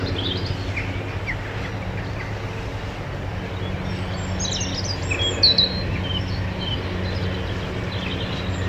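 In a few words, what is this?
birds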